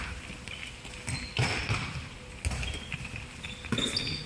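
Handballs thudding on the hall floor and into players' hands, a few separate knocks, with short high squeaks of sports shoes on the court, most near the end.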